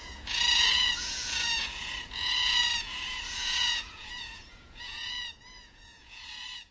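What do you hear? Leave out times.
Red-tailed black cockatoo calling over and over.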